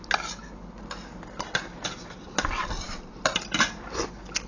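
Eating utensils clinking and scraping against plates: a string of irregular short clicks and light scrapes as food is scooped up.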